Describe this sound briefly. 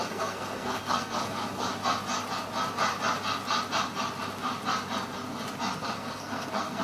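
HO-scale model train with a Jouef steam locomotive and its coaches rolling along the track. The wheels run with a steady rumble and a quick rhythmic clicking over the rail joints.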